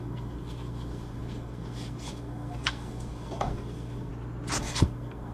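Paper being unfolded and handled, giving faint rustles and a few small clicks; the loudest crinkle comes near the end.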